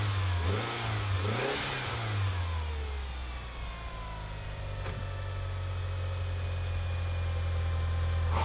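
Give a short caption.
Mitsubishi Lancer Evolution VIII's turbocharged 4G63 four-cylinder engine idling steadily, freshly started after an oil cooler replacement.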